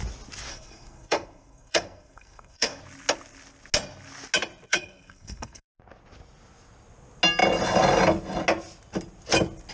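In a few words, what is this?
hammer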